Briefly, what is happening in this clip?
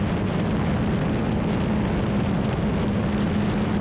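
Kawasaki Z1000 R's inline-four engine pulling under acceleration at highway speed.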